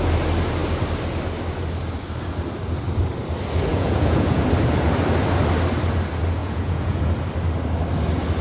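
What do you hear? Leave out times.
Black Sea surf washing up on a sandy beach.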